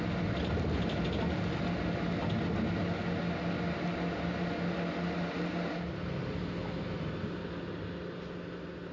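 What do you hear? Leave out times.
City bus in motion: engine rumble and road noise with occasional rattles and clicks.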